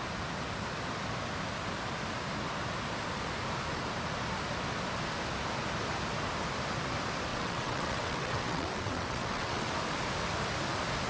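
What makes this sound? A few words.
waterfall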